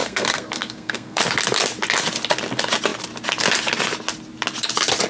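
Shiny foil blind bag crinkling in the hands as it is torn open and worked, a dense run of irregular crackles.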